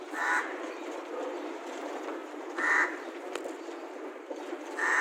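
A crow cawing three times, short calls about two and a half seconds apart.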